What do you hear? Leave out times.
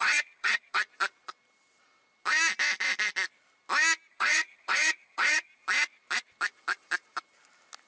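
Mouth-blown duck call for luring drakes, sounding runs of quacks. Each run starts with longer notes and speeds up into short, quick ones. There are three runs.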